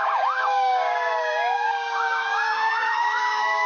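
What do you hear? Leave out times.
Several fire truck sirens sounding at once, overlapping slow rising and falling wails with fast repeated yelps, over a few long steady tones.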